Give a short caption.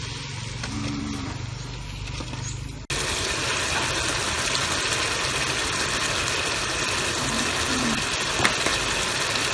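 Pot of fish curry with water convolvulus simmering over a stove.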